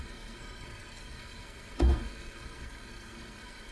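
A single sharp knock about two seconds in, like a hard object set down or bumped on a desk, preceded by a softer low thump at the start.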